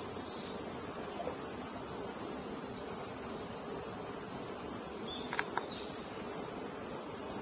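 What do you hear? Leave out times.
Chorus of summer insects: a steady, high-pitched shrill drone that holds without a break.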